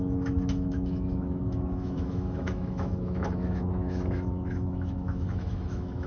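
Steady machine hum in the background, with faint light clicks and taps of small plastic and metal parts being handled as a flange nut is fitted onto a grill igniter button.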